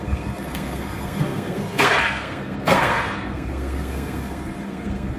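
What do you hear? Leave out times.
High-frequency PVC welding machine.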